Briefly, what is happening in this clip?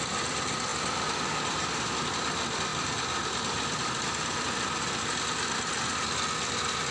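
Diskmill 45 disk-mill grinding machine with modified steel-toothed blades running steadily at full speed, milling material into fine powder. A loud, even, unbroken mechanical noise with no change in pace.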